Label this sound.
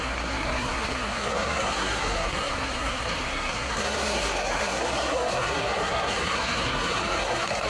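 van engine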